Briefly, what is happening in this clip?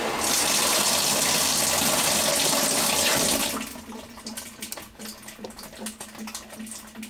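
Water rushing through a Whirlpool top-load washer's inlet valve into the tub as the valve is switched on in the manual parts test mode, beginning with the cold water valve test. It comes in two strong spells.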